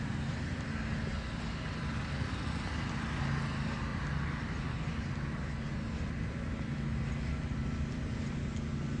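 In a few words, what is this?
lawn mower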